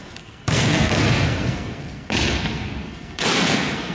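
A volleyball struck hard three times, roughly a second apart, with a lighter knock just after the first. Each smack rings on in a long gymnasium echo.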